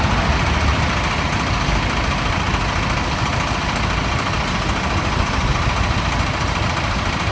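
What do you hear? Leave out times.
Steady rumble of road traffic.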